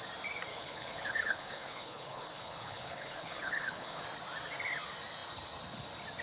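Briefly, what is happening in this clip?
Steady high-pitched insect drone, with scattered short bird chirps.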